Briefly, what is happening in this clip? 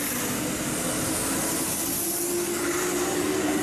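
Kintetsu electric train pulling out of the station, its traction motors whining in several slowly rising tones as it gathers speed, over the noise of wheels on the rails.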